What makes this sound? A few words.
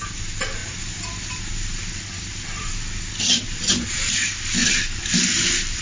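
wok stirring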